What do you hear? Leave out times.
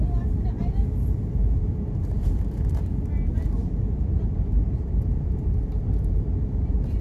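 Steady cabin noise of an Airbus A320 airliner in descent, heard from inside the cabin: the even rush of engines and airflow over the fuselage, with a faint steady hum running through it.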